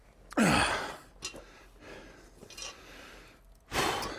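Gear puller forced onto the seized blade adapter of a 2003 Honda HRR216 lawnmower breaking loose with a loud sudden bang about half a second in, then quieter ratchet and metal clicks. A heavy breath out near the end.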